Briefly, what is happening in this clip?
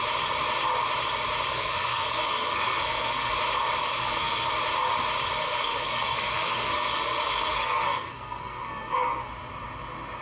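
Simulated steam hiss from the Proto-Sound 2.0 sound system of an MTH RailKing Pennsylvania 2-8-0 Consolidation model locomotive standing still.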